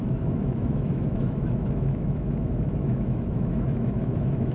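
Airbus A330-300 cabin noise at cruise: the steady low roar of the engines and rushing air heard from a window seat.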